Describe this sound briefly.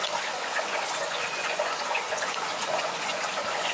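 Kitchen scissors snipping anise hyssop leaves: a few faint, scattered clicks over a steady low hiss.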